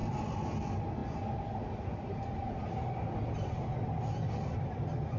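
Steady running noise heard inside a Siemens C651 metro train car: continuous wheel-and-track rumble under a steady higher hum.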